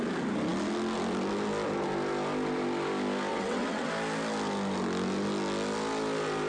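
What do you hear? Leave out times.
A car doing a burnout.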